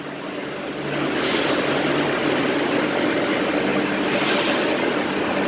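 Steady mechanical drone of machinery, a loud even noise with a low hum under it, growing a little louder about a second in.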